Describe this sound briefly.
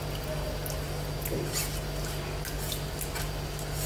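A few faint clicks, light taps and soft swishes of kitchenware being handled, over a steady low hum, as melted butter and margarine is poured onto semolina and the bowl is moved away.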